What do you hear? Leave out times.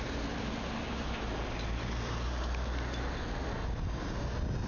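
Street traffic running steadily while a Škoda 14Tr trolleybus approaches.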